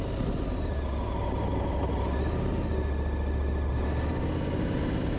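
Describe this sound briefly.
Honda NC750's parallel-twin engine running under way, with wind and road noise.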